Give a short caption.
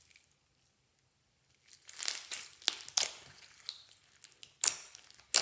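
Hands kneading and squeezing glossy slime packed with foam beads, giving a string of sharp, irregular pops and clicks as trapped air pockets burst and the beads crunch.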